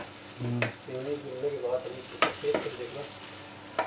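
A spatula stirs and scrapes minced kebab mixture frying in a pan on a gas stove, with a steady sizzle and a few sharp knocks of the utensil against the pan. A low voice murmurs briefly about a second in.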